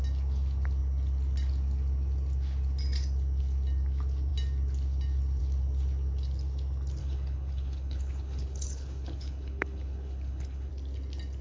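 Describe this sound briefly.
Puppies lapping and chewing wet food from a stainless steel bowl: many small wet clicks and smacks.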